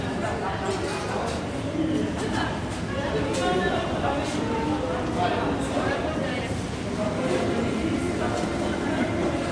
Chem. du Verdon, Toulouse, France - metro station
metro station
Captation : Zoom H4n
France métropolitaine, France, 19 December